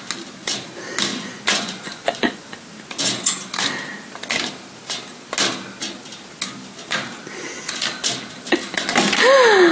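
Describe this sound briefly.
Budgie handling a piece of cardboard on its perch: faint, irregular light clicks and rustles of beak and claws on cardboard, perch and cage wire.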